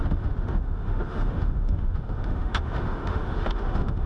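Cabin noise of a Volkswagen Passat B6 driving slowly over a rutted, muddy dirt track: a steady low rumble from the car and its tyres on the rough ground, broken by a few sharp knocks.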